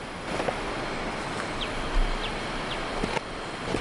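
Outdoor background hiss with a few short, high bird chirps in the middle, and two sharp clicks near the end, the second right at the close.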